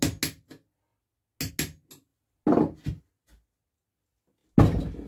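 Hammer tapping a spanner to shift a tight magneto bolt on an old BSA engine: a quick run of about seven sharp metallic taps, two more a moment later, then a duller knock and a heavier thump near the end.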